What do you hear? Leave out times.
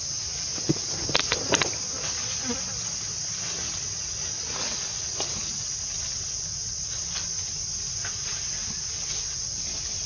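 A steady, high-pitched chorus of insects.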